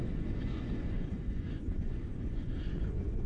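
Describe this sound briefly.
Wind buffeting the microphone of a selfie-stick action camera on a paraglider in flight: a loud, steady low rumble.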